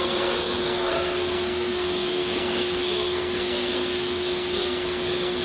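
Stationary JR East E231-series trailer car (SaHa E231-133) standing at the platform, its onboard equipment humming steadily with one constant mid-pitched tone over a hiss.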